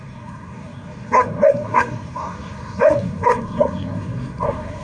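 A dog barking in short runs: three sharp barks about one and a half seconds in, three more about three seconds in, and a couple of fainter barks near the end.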